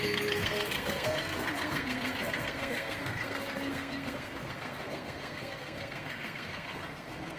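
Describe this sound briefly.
Outdoor street ambience.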